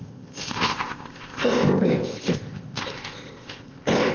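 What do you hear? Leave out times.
A person coughing in several short fits in a small room, over a faint steady hum.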